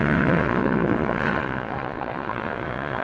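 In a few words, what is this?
surf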